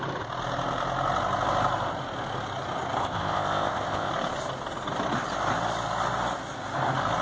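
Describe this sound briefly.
Belarus 510 tractor's diesel engine running hard under heavy load, towing a trailer loaded with sand through soft ground; its steady note wavers a little up and down.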